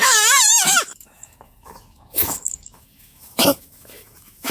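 A dog gives one wavering whine lasting just under a second, followed by three short, sharp sneeze-like sounds about a second apart.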